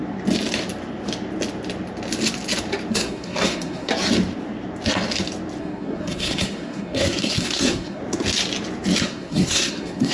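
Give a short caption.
Scales being scraped off whole tullibees (cisco) in a stainless steel sink: a long run of short, irregular scraping strokes with a few sharper clicks.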